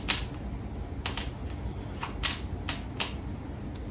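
Board game order tokens clicking as they are handled and set down on the board: about six light, sharp clicks spread out, the loudest near the start.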